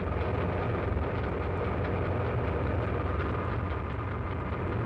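SNCF 060 DB diesel-electric locomotive heard from inside its cab while pulling a train: a steady low engine rumble with a faint constant high tone above it. The controller is back on the first notch at about 45 km/h.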